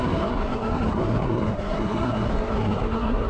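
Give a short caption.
Yamaha R6 sport bike's inline-four engine running at a steady cruise.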